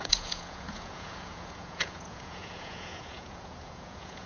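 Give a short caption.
Twigs being handled and fed into a small folding metal twig stove, with a clear plastic bag crinkling.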